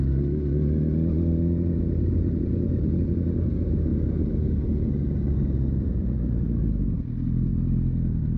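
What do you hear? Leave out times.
Sport motorcycle's inline-four engine running at low, steady revs in town riding, heard on a bike-mounted camera.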